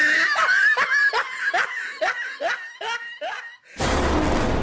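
High-pitched kuntilanak ghost laugh in a woman's voice: a held shriek, then a string of falling 'hi-hi-hi' cackles about three a second. About four seconds in, a sudden loud rush of noise cuts in.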